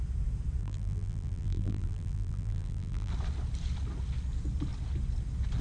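Steady low rumble of wind and water around a bass boat sitting on the lake, with a few faint ticks and taps on board.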